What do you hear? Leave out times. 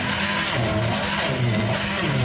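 Hand blender motor running in a glass jar of fried chicken liver pâté. Its pitch wavers up and down as the blade works through the thick mixture.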